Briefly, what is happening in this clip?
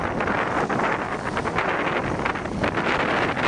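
Wind rushing over the microphone on a moving motorcycle, with the motorcycle's engine running beneath it.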